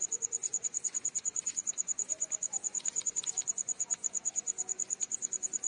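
A cricket chirring steadily: one high-pitched trill pulsing rapidly and evenly without a break.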